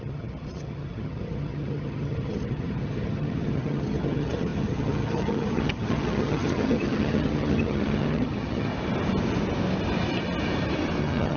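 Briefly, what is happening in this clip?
A Polish EU07 electric locomotive and its train of passenger coaches passing close by at speed. The noise builds as the train approaches, holds as the coaches' wheels run past on the rails.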